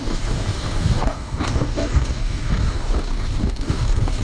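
Mountain bike rolling fast over a dirt trail, heard through a chest-mounted action camera: a constant rumble of tyre noise and wind on the microphone, with scattered knocks and rattles from the bike over bumps.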